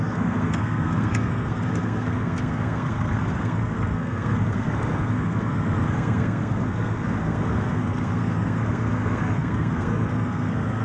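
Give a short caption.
Steady engine and tyre noise heard inside a car cruising at highway speed.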